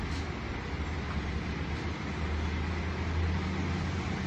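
Road traffic noise: vehicles driving past with a steady low engine hum, which swells as a vehicle comes closer about two and a half to three and a half seconds in.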